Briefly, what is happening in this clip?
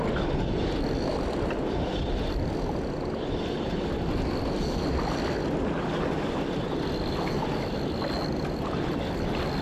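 Steady wind rumbling on the microphone, mixed with river water lapping against a rocky bank.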